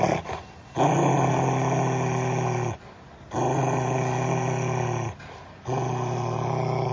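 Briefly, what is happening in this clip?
Large black-and-tan dog growling.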